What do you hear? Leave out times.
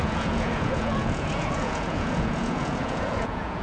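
Riders screaming on a spinning, tilting bowl amusement ride, long rising-and-falling shrieks one after another over the steady rumble of the ride's machinery.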